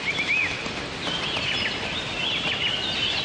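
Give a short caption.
Small songbirds chirping and singing, with short runs of quick repeated notes, over a steady background hiss of forest ambience.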